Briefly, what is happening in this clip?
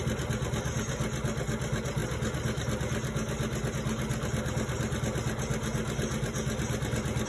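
Computerized embroidery machine stitching steadily, its needle running in a fast, even rhythm.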